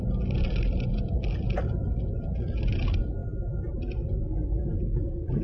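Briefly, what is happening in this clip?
Car cabin noise while driving: a steady low rumble of engine and tyres.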